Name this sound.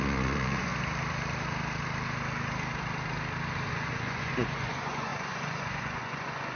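lawn mower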